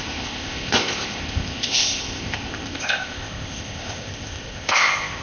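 A few light metallic clicks and clinks as a fat-tyre ebike's spoked wheel and metal axle are handled, with the sharpest knock about half a second in and the loudest clink, ringing briefly, near the end.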